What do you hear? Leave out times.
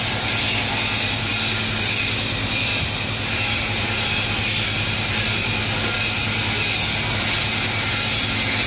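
Steady industrial machinery noise, a loud hiss over a low hum.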